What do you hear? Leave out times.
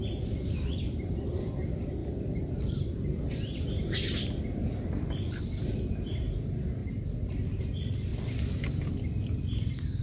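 Steady high insect drone with scattered short bird chirps over a low rumble.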